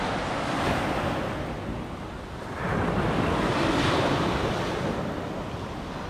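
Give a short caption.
Sea waves washing onto the beach.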